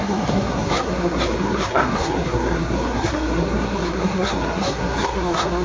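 An ink pen scratching across paper in about a dozen short, quick strokes as lines are inked, over a faint steady low hum.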